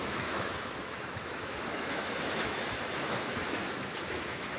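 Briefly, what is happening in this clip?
Sea waves washing and splashing against the rocks of a boulder breakwater.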